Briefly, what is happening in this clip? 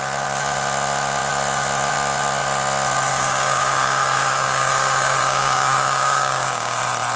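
Nitro RC car's small glow engine idling fast and steadily, its tickover screw set really high.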